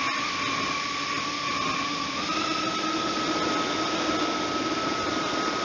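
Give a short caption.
Brushless motors and propellers of a small 135 mm FPV quadcopter whining, heard through its onboard camera, the pitch drifting up and down with throttle.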